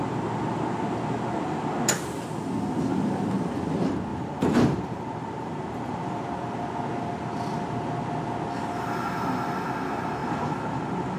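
Inside a Kintetsu 1420 series train standing at a station: a sharp click about two seconds in and a door-closing thump about five seconds in. Near the end the Mitsubishi GTO-VVVF traction inverter sets in with a steady low tone as the train starts to pull away.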